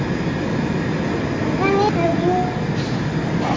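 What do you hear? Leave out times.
Steady low background rumble, with a few brief high vocal sounds from young children at the table.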